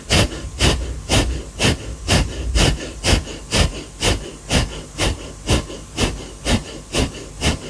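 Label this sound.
breathing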